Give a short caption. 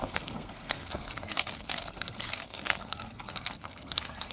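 A small kindling fire crackling and popping as it catches.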